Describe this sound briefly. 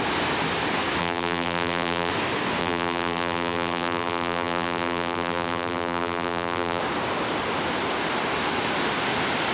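Fox River spilling over a low dam at normal flow: a steady, even rush of water tumbling over the crest and churning white below.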